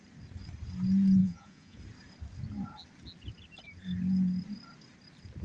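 Cattle lowing: two short, low moos, one about half a second in and another about three and a half seconds in.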